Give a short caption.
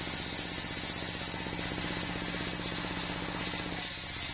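Stationary single-cylinder diesel engine driving a circular saw bench, its blade ripping wadang wood planks into rafter strips. The engine drone runs steadily while the high cutting noise of the blade comes and eases a few times as each pass starts and ends.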